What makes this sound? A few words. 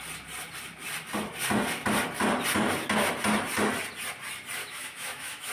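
chicken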